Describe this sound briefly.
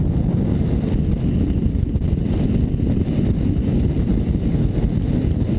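Turbocharged SR20DET four-cylinder drift car engine, heard from inside the cockpit, running hard at track speed with steady wind noise.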